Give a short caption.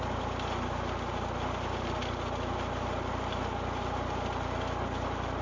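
Fendt 209 F vineyard tractor's engine running steadily, driving a Binger leaf remover as it works through the vine canopy.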